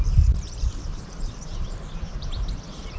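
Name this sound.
wind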